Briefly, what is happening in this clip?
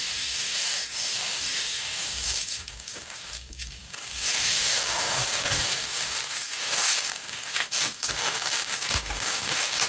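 Cardboard shipping box being handled and opened, with sharp knocks and scraping.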